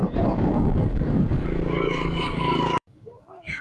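Wind buffeting and road noise from vehicles travelling along a highway, with a steady engine drone joining in the second half; the sound cuts off abruptly about three seconds in.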